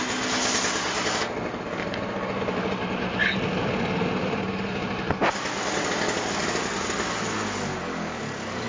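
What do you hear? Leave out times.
Toro Power Clear R-Tech snowblower's 141cc Briggs & Stratton two-stroke engine catching at once and running.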